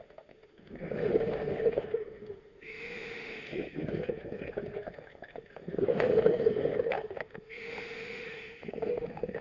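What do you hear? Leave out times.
Scuba diver breathing through a regulator.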